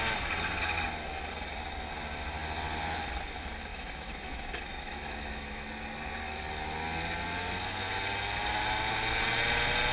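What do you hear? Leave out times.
Go-kart engine heard onboard while racing, its revs climbing in long rising sweeps on the straights and dropping off into corners, so the sound swells and falls several times.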